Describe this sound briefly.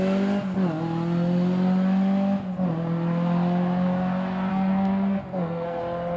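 Rally car engine approaching.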